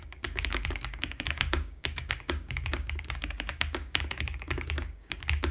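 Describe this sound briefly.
Continuous fast typing on a mechanical keyboard fitted with Avocado switches on a polycarbonate (PC) plate: a dense, steady stream of key clacks and bottom-outs.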